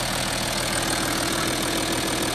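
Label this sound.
diesel engine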